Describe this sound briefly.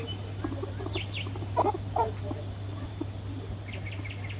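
Hairless skinny guinea pig making short, faint calls and squeaks scattered throughout.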